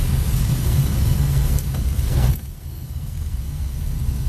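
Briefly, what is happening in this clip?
Hands squeezing and stretching sticky sugar slime.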